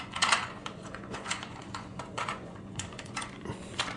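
Hard plastic clicks and rattles from a Kenner M.A.S.K. Switchblade toy helicopter being handled and its moving parts worked, an irregular string of clicks several times a second.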